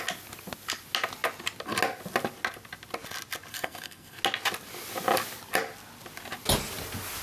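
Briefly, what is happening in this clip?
Irregular clicks and knocks of skateboard hardware being handled as a truck with its wheels is fitted to a deck.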